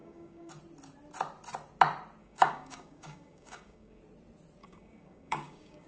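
Sakai Takayuki Damascus gyuto chopping tomato on a wooden cutting board: a quick run of about ten knocks of the blade on the board, then a single knock near the end.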